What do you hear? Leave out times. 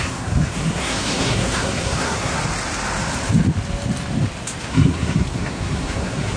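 Street traffic going by, with a car passing and wind on the microphone.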